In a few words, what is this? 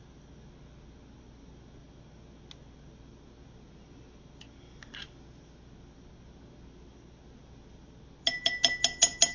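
spoon on glass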